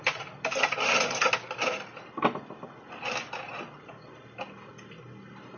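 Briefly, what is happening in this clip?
Metal clattering and clinking.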